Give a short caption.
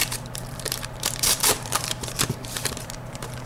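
Foil wrapper of a Panini Zenith hockey card pack being torn open and crinkled in the hands.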